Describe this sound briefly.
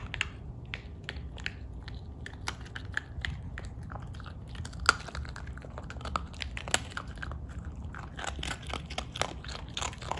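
A small dog crunching and chewing a hard dog biscuit, with many irregular sharp crunches as the biscuit breaks apart.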